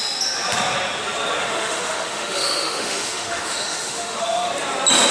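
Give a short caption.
Basketball game sounds in an echoing gym: a basketball bouncing on the court, sneakers squeaking, and players' voices calling out.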